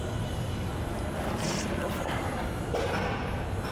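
Steady background noise of a gym, with a short high hiss a little under two seconds in and a light click about three seconds in.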